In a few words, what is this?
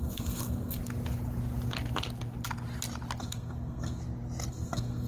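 clicks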